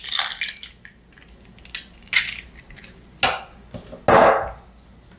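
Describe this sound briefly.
Eggs being cracked open over a stainless steel mixing bowl: several sharp taps.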